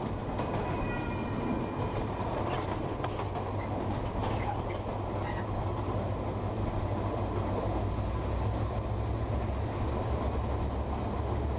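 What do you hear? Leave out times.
Moving train heard from the front of a banking locomotive coupled behind steam locomotive Ab 608's tender: steady low rumble of the running train with wheels clattering over the rails.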